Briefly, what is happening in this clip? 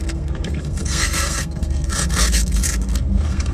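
Paper sleeve being peeled off a waffle cone, rustling and crinkling in several bursts.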